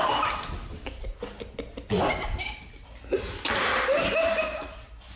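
A person laughing in a few short bursts, with scattered light taps in between.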